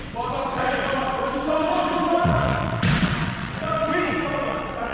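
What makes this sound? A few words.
futsal ball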